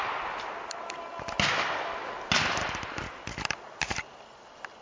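Shotgun shots across an open field. The long echo of one shot is dying away at the start, then two more shots come about a second apart, each rolling away in a long echo, followed by a cluster of lighter cracks about a second later.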